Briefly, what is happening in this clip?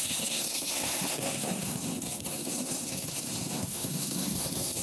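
Small battery-powered toy train running on its plastic track.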